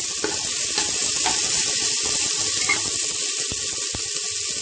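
Chopped vegetables (green peas, carrots, potato, shallots) sautéing in oil in a steel pot: a steady sizzle, with a few faint clicks.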